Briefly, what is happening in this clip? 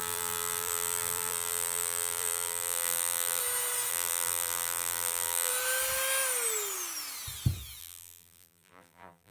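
Dremel rotary tool with a small buffing wheel, polishing a cast-aluminium rocker box coated in metal polish. It spins up to a steady high whine, and the pitch sags a few times as the wheel is pressed into the metal.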